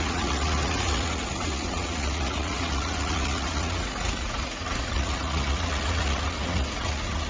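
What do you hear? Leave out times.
Forklift engine running steadily under load.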